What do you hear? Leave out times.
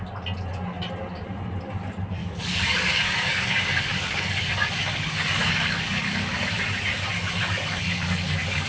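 Whole fish frying in hot oil in a wok.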